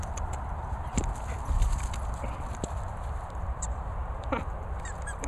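Steady outdoor background noise with a low wind rumble on the microphone and a few faint clicks.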